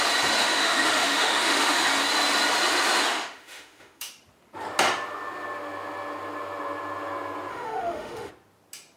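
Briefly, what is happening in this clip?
DeLonghi Magnifica ESAM 4500 bean-to-cup coffee machine brewing a small coffee.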